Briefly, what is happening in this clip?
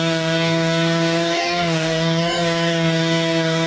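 Two-stroke chainsaw running at high revs, cutting into the base of a tree trunk.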